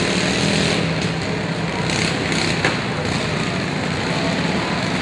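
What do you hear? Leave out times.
Several riding lawn mower engines running together as the mowers drive about.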